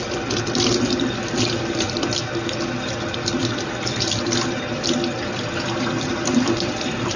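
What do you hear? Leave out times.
Kitchen tap running into a stainless steel sink as a cat is washed under the stream, with splashing as hands work water through its fur.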